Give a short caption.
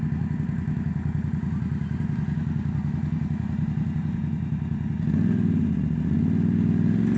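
ATV engine running at low speed near the microphone with a steady pulsing note.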